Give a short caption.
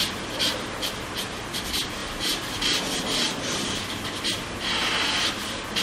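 Paper blending stump (estompe) rubbing graphite into drawing paper in short, scratchy shading strokes, soft and irregular.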